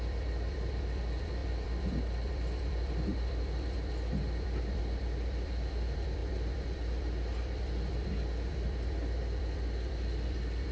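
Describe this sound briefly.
Steady low rumble.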